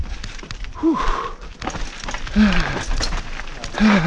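Hardtail mountain bike rattling and clicking over a rocky dirt trail, with wind rumbling on the microphone. Two short voice sounds break in, about a second in and again near three seconds.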